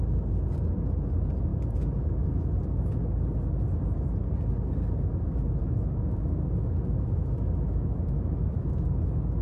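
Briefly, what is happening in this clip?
Steady low cabin noise of a jet airliner in flight, even throughout, with faint voices in the cabin and a few small clicks.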